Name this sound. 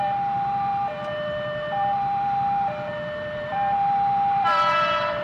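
crossing alarm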